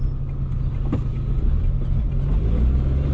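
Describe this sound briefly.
A Suzuki Khyber's G10 three-cylinder petrol engine running at low speed, heard from inside the cabin with road and tyre noise.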